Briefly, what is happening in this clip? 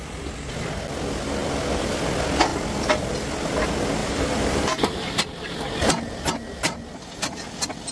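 Factory machinery running with a low rumble.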